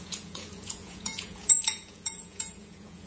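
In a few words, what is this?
cutlery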